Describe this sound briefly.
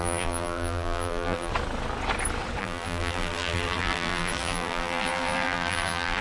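Wind buffeting the microphone on a fast mountain bike descent, with the tyres rumbling and rattling over the trail, rising and falling as the ride goes.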